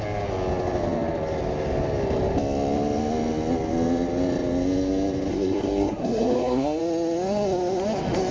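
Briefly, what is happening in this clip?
Kawasaki KX100 dirt bike's two-stroke single-cylinder engine under way, revving up and dropping back again and again as the rider works the throttle and shifts gears.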